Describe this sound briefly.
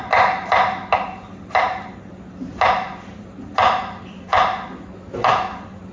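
Kitchen knife cutting vegetables on a cutting board in slow, careful strokes.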